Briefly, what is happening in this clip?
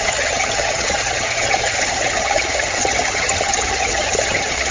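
Small muddy forest stream flowing down a gully: a steady rush and trickle of water.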